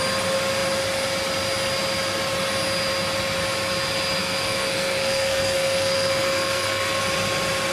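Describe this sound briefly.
Home-built CNC mill's spindle, a multicopter brushless motor, spinning up to a steady high whine and running at constant speed while the machine engraves.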